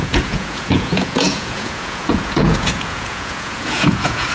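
A run of about six sharp knocks and clunks, the loudest some two and a half seconds in: a campervan's outside storage locker being opened and a plastic garden-hose reel handled and pulled out of it.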